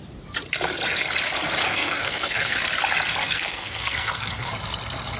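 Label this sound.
pouring water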